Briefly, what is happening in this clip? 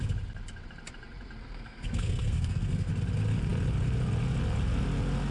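Cessna 310's left fuel-injected Continental engine being hot-started.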